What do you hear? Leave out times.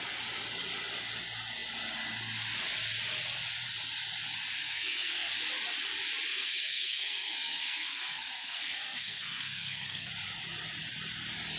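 Road traffic on a wet road: a steady watery hiss of tyres through standing water, with the low hum of car, truck and motorcycle engines coming and going as vehicles pass.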